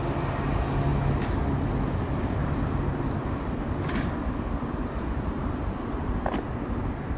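City street traffic: a vehicle's engine hum that fades out about a second in, over steady road noise, with a few light clicks later on.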